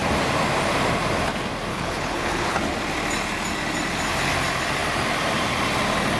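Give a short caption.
Articulated Mercedes-Benz Citaro city bus running as it drives past close by, with steady city street traffic noise.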